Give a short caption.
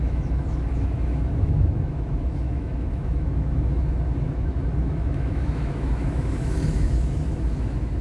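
Moving car heard from inside the cabin: a steady low rumble of engine and road noise, with a few brief swells of louder noise from passing traffic.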